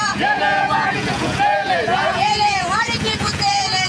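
A group of protesters loudly chanting slogans together, led by a woman shouting into a handheld microphone.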